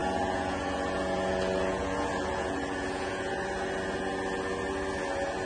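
Kent surface grinder running under power, a steady machine hum with several held tones whose pitch shifts a little now and then.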